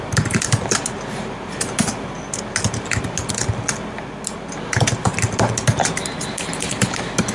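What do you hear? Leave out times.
Typing on a computer keyboard.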